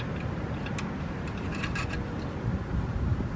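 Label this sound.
hand tools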